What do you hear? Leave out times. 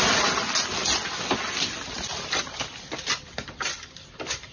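Sharp knocks and clicks at irregular intervals, some loud and some faint.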